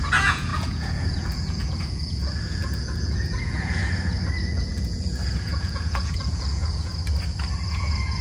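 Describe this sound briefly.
Chickens clucking now and then over a steady high insect drone and a low steady rumble.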